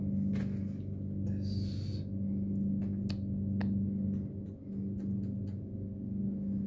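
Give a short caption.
Tissue paper rustling and a few light clicks and knocks as a laptop is slid out of its paper sleeve and lifted from its cardboard box, over a steady low hum.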